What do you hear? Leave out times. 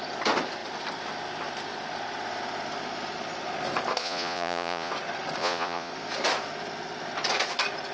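Kubota mini excavator's engine and hydraulics running steadily while its grapple tears at a wooden house wall.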